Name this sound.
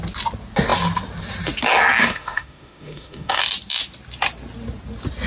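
slime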